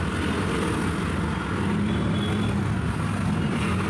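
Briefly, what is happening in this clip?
Auto-rickshaw engine running with road and traffic noise, heard from inside the open cabin while riding.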